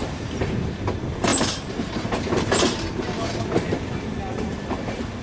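A passenger train's coach wheels running over rail joints and points in a station yard: a steady rolling rumble broken by a few sharp, irregular clacks, heard from an open window or doorway of the coach.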